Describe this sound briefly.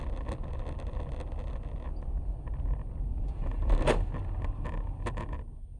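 Steady tyre and engine rumble inside a car driving on a slushy road.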